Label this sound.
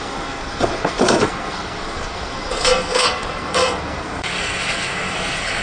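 charcoal, blowtorch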